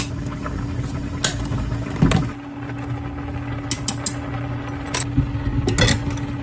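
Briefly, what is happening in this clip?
Pots and utensils clacking and knocking as spaghetti is handled between a pot and a frying pan.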